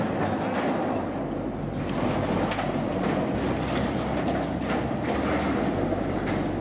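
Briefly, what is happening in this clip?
Heavy demolition machine working against a steel silo structure: a continuous mechanical din with dense clanking and rattling of metal.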